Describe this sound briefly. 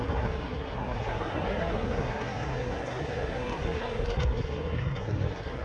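Wind noise on an action camera's microphone and road noise while riding a Brompton folding bicycle, over a steady hum, with a few sharp clicks.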